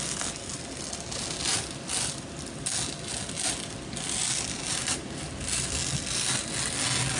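Adhesive chalk transfer stencil being peeled slowly off a chalkboard: faint, irregular crinkling and tearing crackles.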